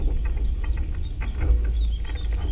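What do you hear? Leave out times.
Vibrations inside a wooden maypole heard through contact microphones, as the wind tugs its ribbons.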